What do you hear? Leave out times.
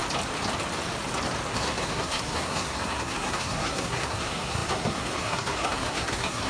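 Steady rain falling on wet ground and puddles, an even hiss of many small drops.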